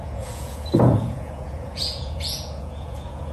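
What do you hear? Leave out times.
Sumatran tiger gnawing a bone: a few dull crunching thumps.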